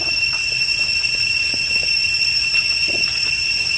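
Forest ambience: a steady high-pitched drone with a low rumble beneath it and a few faint short rustles.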